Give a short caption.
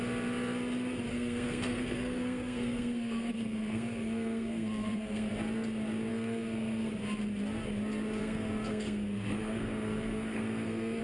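Honda Civic Type R EP3's four-cylinder engine running hard at high revs under race load, heard from inside the cabin, its pitch held high with brief dips and rises several times as the driver shifts and lifts, over steady road and wind noise.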